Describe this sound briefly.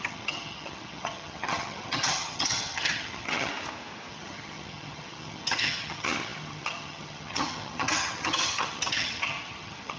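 Marbles clicking and rattling through a balsa-wood marble run, knocking in the wheel's pockets and rolling down the wooden runways.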